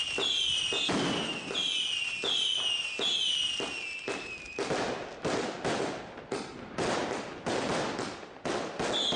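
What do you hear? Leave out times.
Aerial fireworks going off in quick succession.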